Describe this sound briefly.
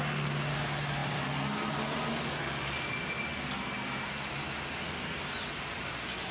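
Road traffic: a motor vehicle's engine runs close by as a steady low drone.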